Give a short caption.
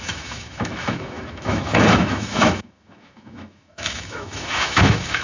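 Heavy ash firewood rounds being handled at the pickup bed and woodpile.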